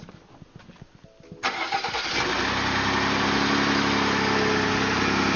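Ford F-150 pickup truck's engine starting: it fires suddenly about one and a half seconds in, flares briefly, then settles into a steady idle.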